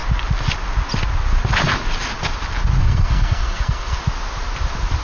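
Footsteps of a disc golfer's run-up and throw on an artificial-turf tee pad, a series of short soft knocks, with a brief louder rustle about one and a half seconds in.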